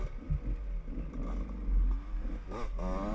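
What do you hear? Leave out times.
Dirt bike engine riding a rough trail, its revs climbing and falling back again and again as the throttle is worked, with heavy wind rumble on the microphone.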